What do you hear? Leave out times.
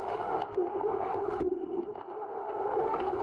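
Sound heard underwater: a steady, muffled hum with scattered faint clicks and crackles.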